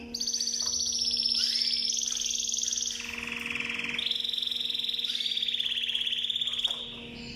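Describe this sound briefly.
Canary singing: a few short chirps.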